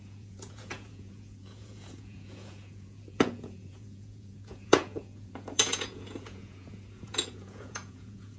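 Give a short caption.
A wooden-handled basting brush clinking and tapping against a glass baking dish and a small glass bowl as sauce is brushed onto hollowed potato halves.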